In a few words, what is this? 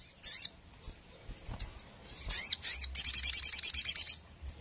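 sunbird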